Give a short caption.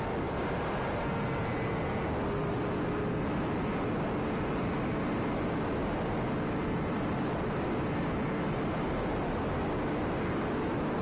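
Motorcycle riding at a steady cruise: a low engine tone under heavy, constant wind rush on the microphone.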